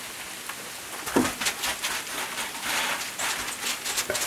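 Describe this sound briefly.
Freezing rain pattering steadily on an ice-crusted wooden deck.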